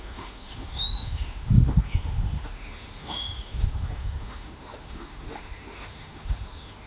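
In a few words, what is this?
bird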